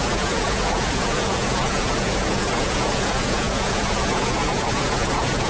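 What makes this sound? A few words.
room tone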